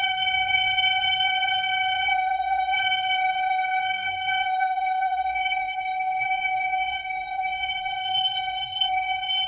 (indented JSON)
{
  "title": "berlin, sanderstraße: defekte gegensprechanlage - the city, the country & me: broken intercom system",
  "date": "2010-10-30 05:56:00",
  "description": "the city, the country & me: october 30, 2010",
  "latitude": "52.49",
  "longitude": "13.43",
  "altitude": "47",
  "timezone": "Europe/Berlin"
}